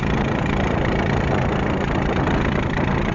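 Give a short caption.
A small motor banca's engine running steadily at an even pitch as the boat travels across the water.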